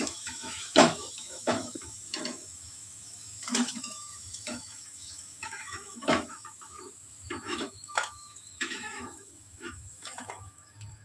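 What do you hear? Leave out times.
Dishes and metal utensils clinking and knocking in a kitchen.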